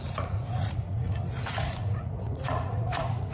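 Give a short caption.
Large kitchen knife chopping onion and long green onion on a wooden cutting board.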